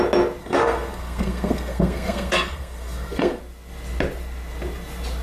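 Spatula clinking and knocking against a ceramic plate and a stand mixer's bowl as margarine is scraped off: several sharp clinks, the loudest in the first second, then a few more spaced out up to about four seconds in.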